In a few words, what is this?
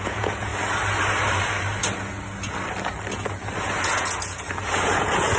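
seed pouring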